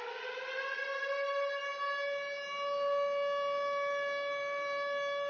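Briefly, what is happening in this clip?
Air-raid siren winding up.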